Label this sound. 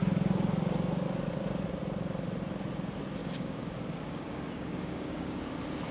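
diesel locomotive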